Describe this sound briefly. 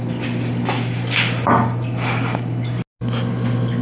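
Steady low electrical hum in a small room.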